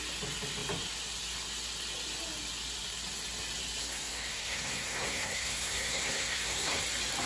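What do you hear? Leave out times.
Bison burger patties sizzling steadily in hot fat in a skillet.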